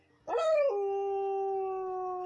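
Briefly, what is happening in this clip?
Dog howling.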